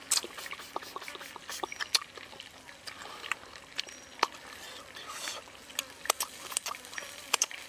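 Close-up mouth sounds of eating grilled chicken wing: wet chewing and lip smacks, heard as irregular sharp clicks several times a second.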